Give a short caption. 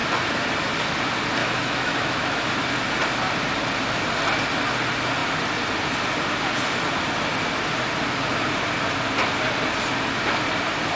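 Fire engines' diesel engines running with a steady low drone.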